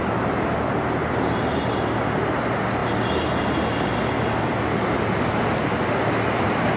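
Steady city street noise, a continuous rumble of traffic and trains with a low hum underneath.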